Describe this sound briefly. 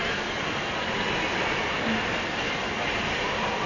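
Steady indistinct chatter of many people, no words clear, over a constant background rush.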